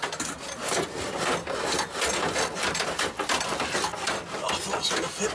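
Sandpaper rubbed by hand back and forth on an exhaust pipe, scratchy strokes about twice a second, cleaning up the pipe end so a new section will slip on.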